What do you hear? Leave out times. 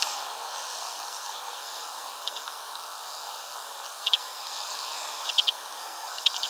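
Birds feeding at a window feeder.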